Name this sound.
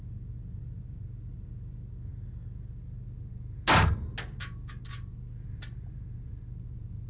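pistol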